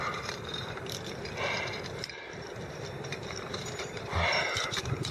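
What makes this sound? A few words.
climbing gear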